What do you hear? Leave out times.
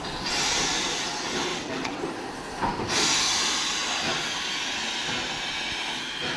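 Steam locomotive No. 563 letting off steam in two hisses.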